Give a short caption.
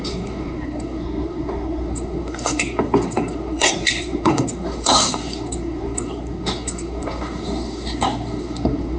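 Metal fork clinking and scraping against a stainless steel mixing bowl and a glass baking dish as marinated chicken pieces are lifted out and laid down, in scattered taps.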